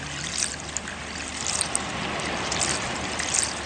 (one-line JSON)
{"title": "Niaqornat, Grønland - Melt water", "date": "2013-06-21 14:00:00", "description": "The trickle of melt water in the pipe, leading to the fresh water supply of the village. Recorded with a Zoom Q3HD with Dead Kitten wind shield.", "latitude": "70.79", "longitude": "-53.66", "altitude": "18", "timezone": "America/Godthab"}